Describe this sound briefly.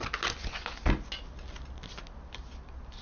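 Tarot cards being shuffled by hand.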